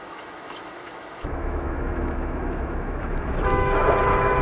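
A faint hiss, then a car's low driving rumble starts abruptly under one and a half seconds in. Near the end a car horn sounds one long, steady note.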